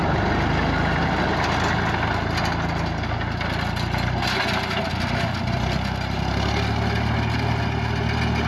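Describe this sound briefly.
Massey Ferguson 135 tractor engine running steadily as the tractor drives past and away, its sound fading gradually.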